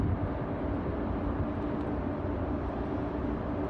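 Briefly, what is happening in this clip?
Steady low drone of a cargo ship's machinery with a constant hum, and wind buffeting the microphone a few times.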